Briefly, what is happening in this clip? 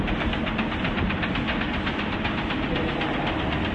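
WeenTek WK-300 Pro A3 DTF printer running a print job in bidirectional high-speed mode, its mechanism ticking fast and evenly.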